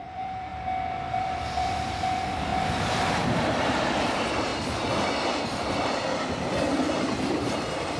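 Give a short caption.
Long container freight trains passing at speed over rail joints.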